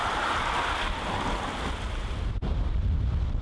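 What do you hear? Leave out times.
River in flood rushing and churning, with wind rumbling on the microphone.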